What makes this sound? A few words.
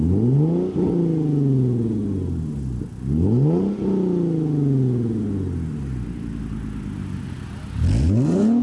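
car exhaust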